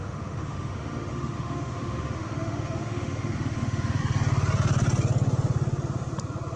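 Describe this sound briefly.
Motor vehicle traffic.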